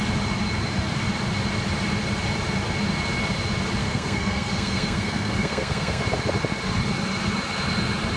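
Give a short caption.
Rolls-Royce Derwent 8 centrifugal-flow turbojet running: a steady high whine over a deep rumble.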